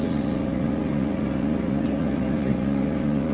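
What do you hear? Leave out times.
Steady hum of a generator engine running in the background.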